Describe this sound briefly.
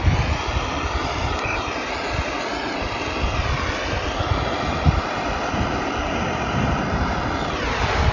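Handheld gas soldering torch burning steadily, its flame playing on a copper-and-brass union fitting to heat it for soldering.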